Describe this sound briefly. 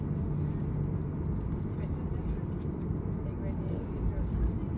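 Boeing 737 passenger-cabin noise while taxiing: the engines run at idle with a steady low hum and airflow hiss.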